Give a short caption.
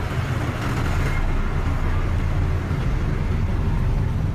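Road traffic passing on the street.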